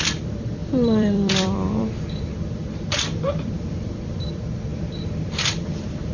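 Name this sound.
camera shutter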